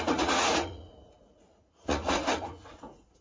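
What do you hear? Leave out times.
Someone moving about and handling things close to the microphone in a small camper cabin.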